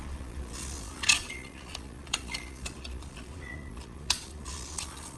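Plastic back cover of a Huawei E5577 mobile Wi-Fi hotspot being pressed and clicked into place: a series of sharp clicks, the loudest about a second in, over a steady low hum.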